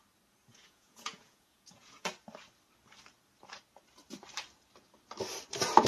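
Hand-operated stand-up pump inflating an inflatable paddle board: a few faint taps, then about five seconds in, quick pumping strokes with a rush of air, about five strokes a second.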